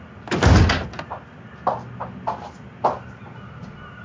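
An interior door closing with a thud about half a second in, followed by a few spaced footsteps across the floor.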